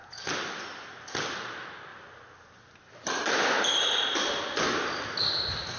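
Squash ball strikes echoing in the court: two lighter hits a second apart, then a hard strike about three seconds in and a quick run of further hits as a rally starts. Rubber-soled shoes squeak on the wooden floor between the hits.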